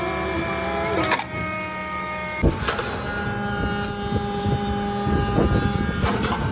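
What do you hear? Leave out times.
Metal die-casting machine running in a workshop, a steady mechanical hum that shifts pitch in steps.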